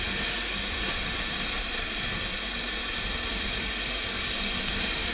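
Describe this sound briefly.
BMW F 650 GS motorcycle riding along a dirt track, heard as a steady, even hiss without a clear engine note.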